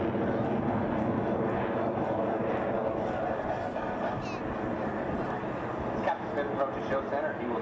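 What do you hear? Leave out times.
Single-engine F-16 fighter jet flying overhead in a display manoeuvre: loud, continuous jet engine noise whose tone sweeps slowly up and down as the jet moves across the sky.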